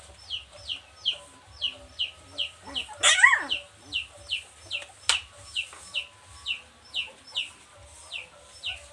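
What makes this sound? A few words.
chicken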